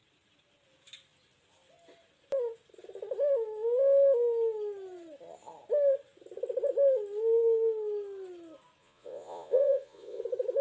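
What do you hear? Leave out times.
A caged ringneck dove (Indonesian 'puter pelung') cooing.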